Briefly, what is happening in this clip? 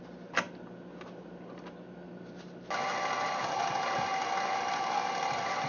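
Drill press running steadily as an 8-40 fillister-screw counterbore cuts the screw-head recesses in a Leupold scope base.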